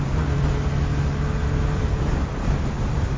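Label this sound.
motorcycle engine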